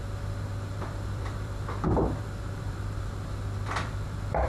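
Kitchen knife knocking on a wooden chopping board while cutting the hard skin off a slab of bacon: four separate knocks, the first about one and a half seconds in and three more close together near the end.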